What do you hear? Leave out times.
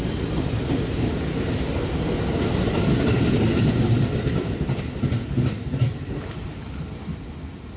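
Tobu 10030 series electric commuter train pulling out slowly.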